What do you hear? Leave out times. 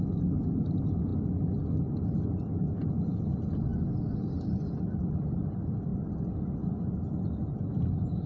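Road and engine noise heard inside a moving car's cabin.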